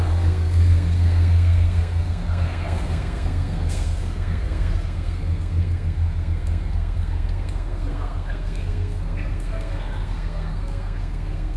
Toucheng Station, Taiwan - In the station hall
In the station hall, Train stop noise, Binaural recordings, Zoom H4n+ Soundman OKM II
Yilan County, Taiwan